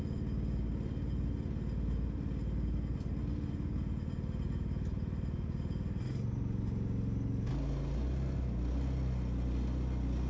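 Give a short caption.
Portable bandsaw sawmill's gas engine running steadily.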